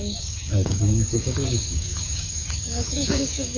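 Steady high-pitched drone of a forest insect chorus, with faint, low voices murmuring over it.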